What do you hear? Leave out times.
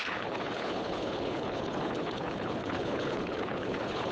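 Wind rushing over the microphone during unpowered paraglider flight, with no engine running: a steady rush broken by about six loud gusts that buffet the microphone.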